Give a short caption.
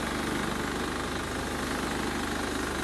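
Petrol engine of a homemade bandsaw mill running steadily as the blade saws through a larch log.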